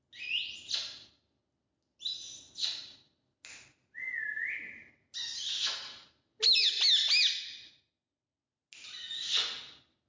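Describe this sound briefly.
Indian ringneck parakeet vocalizing in short bursts with pauses between.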